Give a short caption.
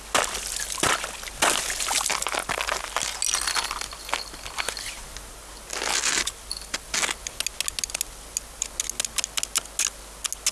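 Ice and crusted snow crunching and cracking in irregular sharp knocks.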